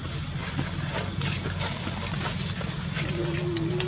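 Outdoor ambience: a steady high-pitched insect drone with scattered faint ticks, and a short low call about three seconds in.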